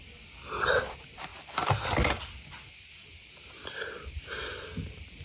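Blister-carded toy car being handled and turned over: a few faint crinkles and taps of the card and plastic bubble, the loudest about one and a half seconds in, with soft breaths between.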